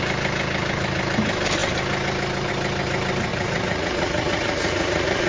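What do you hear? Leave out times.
John Deere 110 TLB backhoe loader's diesel engine running steadily while the backhoe is worked.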